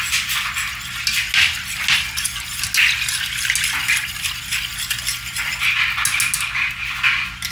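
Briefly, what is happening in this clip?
Wire whisk stirring and clinking against a metal saucepan, whisking milk into a butter-and-flour roux to make béchamel sauce.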